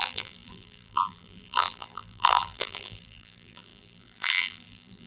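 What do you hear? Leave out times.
Hard plastic toy pieces clacking and knocking together as a child handles them: a string of sharp separate knocks.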